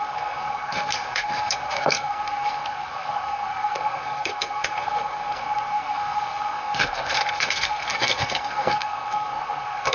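Scattered light clicks and taps of small bolts and a hand tool against a clear plastic canopy section and its frame as it is bolted back together, coming in small clusters with the busiest stretch past the middle. A steady hum runs underneath.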